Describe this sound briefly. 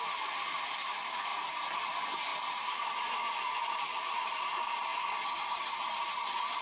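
Large sawmill band saw running and ripping a timber slab lengthwise.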